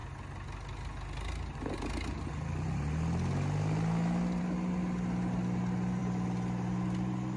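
Diesel tractor engines of a Sonalika DI 55 and a Farmtrac 60 running hard under load as the tractors pull against each other in a tug-of-war. About two and a half seconds in, one engine revs up, its pitch climbing over a second or two and getting louder, then it holds high and steady at full throttle.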